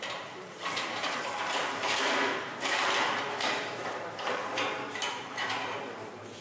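Spectators clapping fast and shouting encouragement to a lifter setting up for a deadlift, swelling about a second in and easing off near the end.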